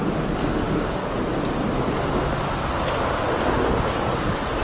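Steady city street noise of traffic passing, with wind rumbling on the microphone.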